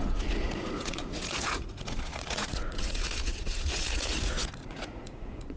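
Crinkly wrapping being torn open and rustled, a string of rough tearing and crackling sounds that are loudest from about three to four and a half seconds in and die down near the end.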